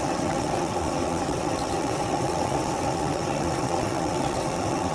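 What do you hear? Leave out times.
Steady roar of a stir-fry kitchen's gas wok burner and exhaust fan, running without a break.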